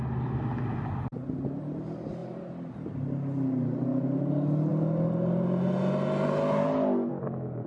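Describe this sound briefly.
Subaru WRX STI's turbocharged flat-four engine through an AWE Track Edition exhaust, accelerating hard through the gears in several pulls. The exhaust note climbs in pitch and drops at each shift, with a few abrupt breaks between clips.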